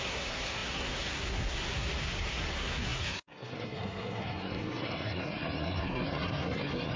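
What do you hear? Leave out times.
Floodwater rushing and churning in a swollen river torrent, a steady loud rush of water.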